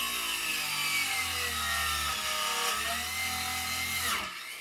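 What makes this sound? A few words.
circular saw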